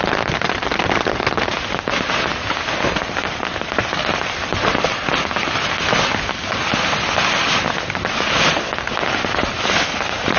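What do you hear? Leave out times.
Rain falling on a tent, heard from inside.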